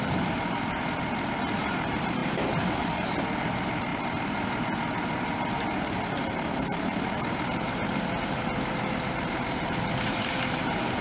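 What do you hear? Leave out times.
Diesel truck engine running steadily to drive a truck-mounted hydraulic grapple crane as it swings and lowers its grab, with a faint steady whine over the engine.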